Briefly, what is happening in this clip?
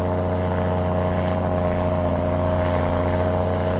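Diesel engine of heavy earthmoving machinery running steadily at a near-constant speed, a continuous low drone with only slight shifts in pitch.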